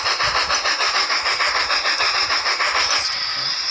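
Simulated steam locomotive sound from a phone throttle app: fast, even exhaust chuffs at high throttle. A little after three seconds in, as the throttle comes back to zero, the chuffing stops and a steady hiss is left.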